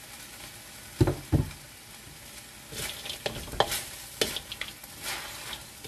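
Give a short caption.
Food sizzling in a steel wok while a wooden spatula stirs and scrapes noodles, bean sprouts and tofu, with frequent clicks and several loud knocks of the spatula against the wok.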